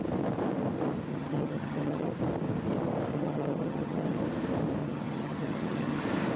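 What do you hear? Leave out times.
Heavy ocean surf breaking and rushing around rocks, a continuous surging roar that swells and ebbs, mixed with gusting wind buffeting the microphone.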